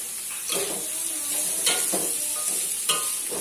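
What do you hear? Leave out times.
Chopped young papaya sizzling in hot oil in a pan as it is stir-fried, a steady hiss broken by a spatula knocking and scraping against the pan many times at an uneven pace.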